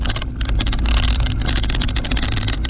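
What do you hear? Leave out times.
Mountain bike ridden fast down a dirt singletrack, heard through a GoPro action camera's microphone: a heavy, steady wind rumble over the sound of the tyres on dirt, with frequent small rattles and knocks from the bike going over bumps.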